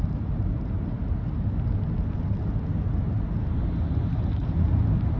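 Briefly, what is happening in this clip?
Steady low rumble of car road noise, tyres and engine, heard from inside the cabin while driving through a road tunnel.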